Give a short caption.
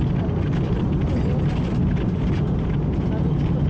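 Interior sound of a LAZ-695N bus under way: the engine running with a steady low drone, over constant road and body noise.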